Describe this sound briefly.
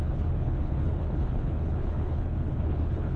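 Truck's engine and road noise heard from inside the cab while driving, a steady low drone that holds even throughout.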